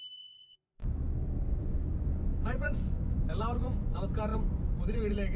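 A single high beep lasting under a second, then, after a brief gap, the steady low rumble inside a moving car's cabin, with a man talking over it from about two and a half seconds in.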